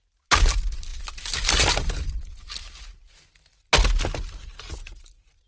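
Logs being stacked, knocking and clattering against one another. A loud crash about half a second in rattles on for about two seconds, a second crash about four seconds in dies away over about a second and a half, and a shorter knock comes near the end.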